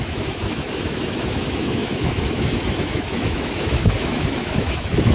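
Outdoor background noise: a steady hiss under an irregular low rumble, with a single bump about four seconds in.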